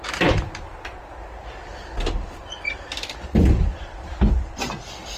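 Four scattered knocks and thuds, the loudest and deepest about three seconds in.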